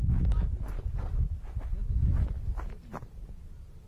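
Footsteps walking on a grassy slope, a series of soft irregular steps over a low rumble that fades toward the end.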